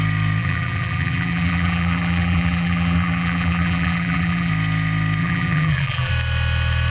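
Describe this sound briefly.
Electric motor and propeller of a GWS SlowStick RC plane heard from a camera mounted on the plane, a steady drone over wind noise.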